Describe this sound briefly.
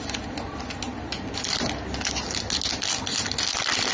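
Plastic wrapper of a Nestlé Munch Max chocolate bar being torn open and crinkled by hand.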